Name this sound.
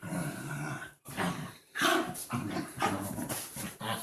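dog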